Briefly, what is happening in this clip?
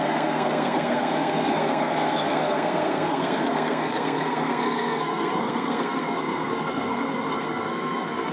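Sonalika DI 35 tractor's diesel engine running steadily while it drives a rotavator through dry soil. The sound fades slowly as the tractor pulls away.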